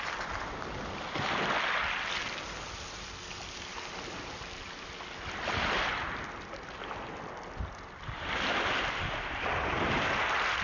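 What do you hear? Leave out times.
Small sea waves washing up over a shingle beach of rounded pebbles.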